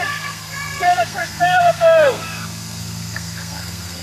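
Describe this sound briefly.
Distant, unintelligible voices of people calling out across an open field in several short spells, over a steady low hum.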